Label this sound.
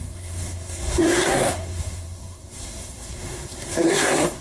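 carving knife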